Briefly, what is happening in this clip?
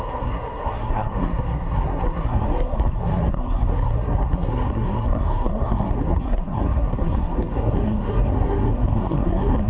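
A car passing in the opposite lane.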